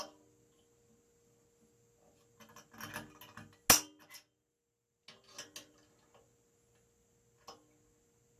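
Small metal hardware clinking and knocking against an aluminium-extrusion printer frame as parts are fitted by hand: scattered clicks, the sharpest about three and a half seconds in, over a faint steady whine.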